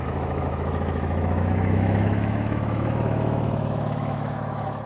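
A motor vehicle's engine running at a steady pitch close by, growing louder and then fading away near the end as it passes.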